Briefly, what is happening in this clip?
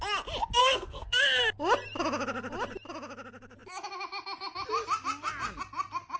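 High-pitched laughter.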